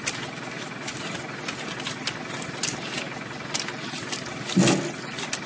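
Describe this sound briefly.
Engine of a pineapple-harvest vehicle running steadily.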